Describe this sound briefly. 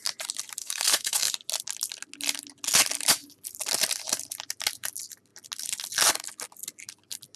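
Foil wrapper of a 1997 Topps baseball card pack crinkling and tearing as it is pulled open by hand. There are two long spells of loud crinkling.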